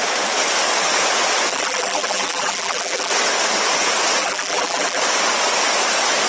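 River water rushing steadily through a shallow rocky rapid, an even whitewater hiss that does not change.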